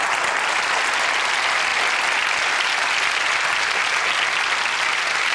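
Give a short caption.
A large seated audience applauding steadily, a dense even clapping.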